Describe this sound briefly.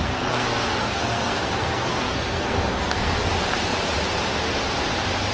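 Steady city street noise of traffic going by.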